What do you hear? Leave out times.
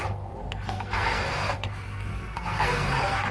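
Small electric motors and gears of a remote-control Caterpillar wheel loader whirring in short stop-and-go bursts as it drives.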